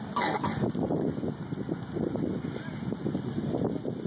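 Indistinct voices of people talking, in fits and starts, with a brief louder, higher sound about half a second in.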